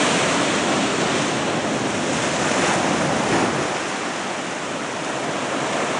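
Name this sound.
ocean waves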